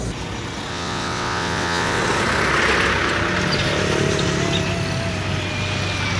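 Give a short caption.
Heavy trucks passing close by on a road.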